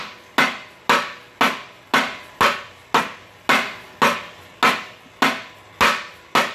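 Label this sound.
hammer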